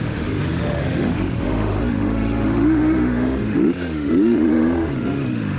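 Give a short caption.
Close onboard sound of a KTM four-stroke single-cylinder motocross bike ridden hard, its engine revving up and down again and again as the throttle is opened and chopped and gears are shifted, with a few brief sudden drops in the engine note.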